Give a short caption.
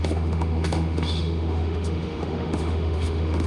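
Tennis balls being struck by racquets and bouncing on a hard court in a practice rally: sharp pops at irregular intervals.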